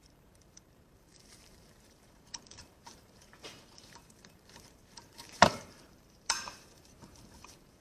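Snap-ring pliers working a steel C-clip onto a driveshaft's splined end: light scattered clicks and handling noise, then two sharper metallic clicks about a second apart a little past the middle, as the clip snaps into its groove.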